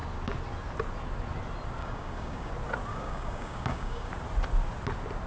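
A basketball knocking on an outdoor court four times at uneven intervals, over a low rumble of wind on the microphone.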